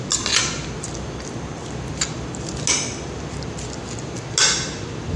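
A utensil stirring shredded cabbage coleslaw with mayonnaise in a plastic bowl, knocking against the bowl in a handful of scattered sharp clicks; the loudest comes about four and a half seconds in.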